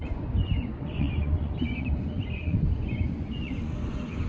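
A bird chirping over and over, about two short calls a second, over a low steady background rumble.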